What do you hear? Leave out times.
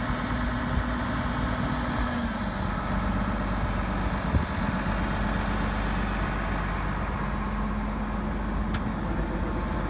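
International 5488 tractor's six-cylinder diesel engine running steadily as the tractor moves about.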